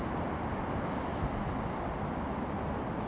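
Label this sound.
train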